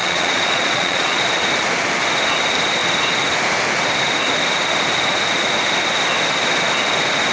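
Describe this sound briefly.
Heavy rain falling steadily over a rushing river, an even, unbroken wash of water noise.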